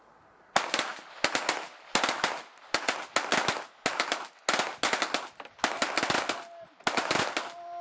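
Eight pistols fired at once, one-handed with the support hand, starting about half a second in: a dense run of sharp, overlapping shots in quick clusters. A steady pitched tone sounds near the end.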